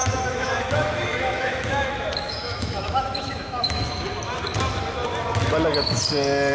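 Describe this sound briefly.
A basketball dribbled and bouncing on a wooden court in a large, mostly empty arena, with short high sneaker squeaks.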